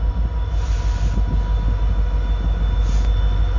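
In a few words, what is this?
diesel locomotive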